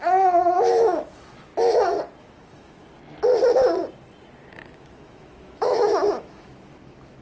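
Baby laughing in four short high-pitched bursts, the first the longest.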